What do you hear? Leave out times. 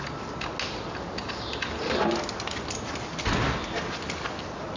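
Tools and ignition coils clicking and clinking as the coils are refitted and bolted down on the engine.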